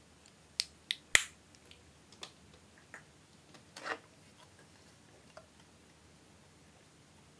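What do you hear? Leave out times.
Plastic eyeshadow compacts tapped and clicked over a glass bowl.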